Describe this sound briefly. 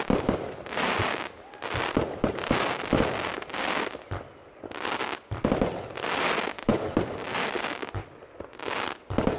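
Bonfireworks/Geisha Triple Thunder Stars crackling firework battery firing a salvo.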